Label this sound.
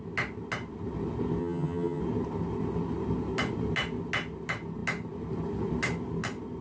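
hammer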